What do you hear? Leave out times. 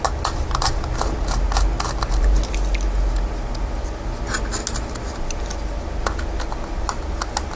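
Small clicks, ticks and scratches of a screwdriver working the screw terminals on a Vanderbilt PDM-i12 PIR detector's terminal strip, with the detector's plastic housing and resistor leads being handled.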